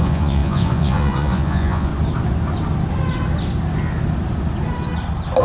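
Birds chirping in short falling notes over a steady low rumble, with one sharp knock and a brief ring near the end.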